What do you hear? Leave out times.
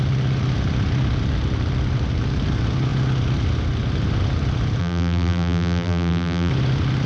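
Stearman biplane's radial engine and propeller running steadily in flight, a constant low drone, with air rushing past the wing-mounted microphone.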